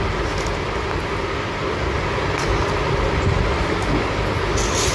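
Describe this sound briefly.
Paper takeaway cups and cardboard food boxes being handled and set down on a stone floor, over a steady background rumble.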